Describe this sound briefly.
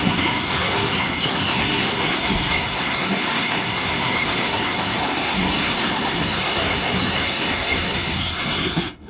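Power drill whining as it bores into a boat cabin's interior panel.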